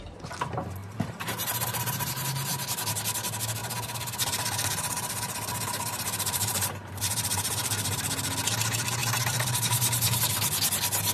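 Coarse-grit sandpaper held by hand against a canary wood handle spinning on a wood lathe: a steady hissing scrape as the paper is worked side to side along the handle. It starts about a second in and breaks off briefly around the middle before resuming.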